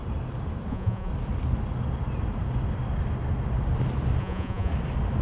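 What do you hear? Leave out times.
Diesel locomotive running with a steady low rumble as it approaches slowly, growing slightly louder, with a few small birds chirping.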